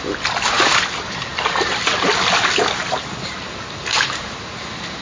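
Muddy creek water splashing and sloshing in irregular bursts as a tangle of brush and branches is dragged through it and pulled out, with one sharper splash near the end.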